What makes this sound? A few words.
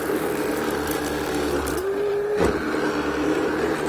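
cordless vacuum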